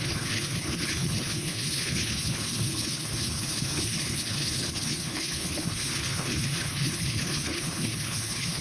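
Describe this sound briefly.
Ground meat sizzling steadily in a frying pan as a wooden spatula stirs and breaks it up, with a few faint scrapes.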